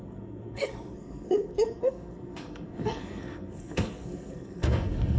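A toddler's short vocal noises and giggles: four quick little sounds in the first half. Then a light click about three and a half seconds in and a heavier thump near the end.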